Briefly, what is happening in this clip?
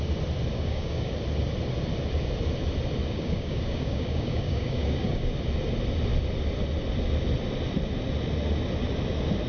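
River water rushing over a low stone weir and through rapids.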